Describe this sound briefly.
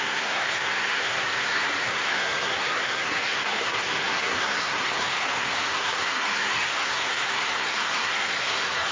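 Steady rolling hiss and rumble of O-gauge model trains running on three-rail metal track, even and unbroken.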